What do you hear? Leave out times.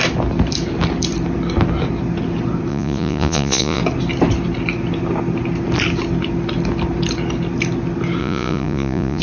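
A person chewing and eating close to the microphone, with scattered wet mouth clicks and smacks, over a steady low hum.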